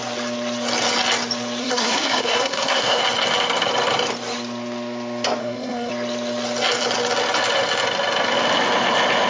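Homemade milling machine drilling into a metal block with a twist drill. The spindle runs with a steady hum and whine under a rough, chattering cut that swells and eases as the drill is fed in. There is one sharp click about five and a half seconds in.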